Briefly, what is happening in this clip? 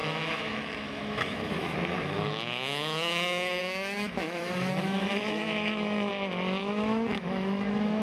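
Rally car engines at full throttle, revving up through the gears with sharp drops in pitch at each shift and repeated rises and falls as the cars accelerate and slow for the corners.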